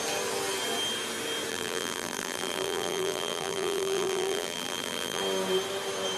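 Vacuum cleaner running steadily as it is pushed over a rug: a rush of air with a motor whine that shifts a little in pitch, and a lower hum joining about five seconds in. Two small knocks near the end.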